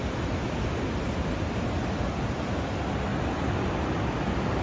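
Ocean surf: big waves breaking and washing in below a cliff, heard as a steady, even rush of noise.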